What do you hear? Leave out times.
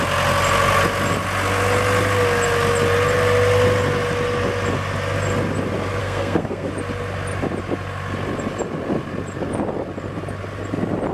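A 1989 Case 580K backhoe's Case 4-390 four-cylinder diesel engine running as the machine drives past.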